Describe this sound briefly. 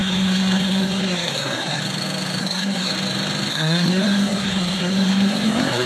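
Kenworth logging truck's diesel engine running steadily.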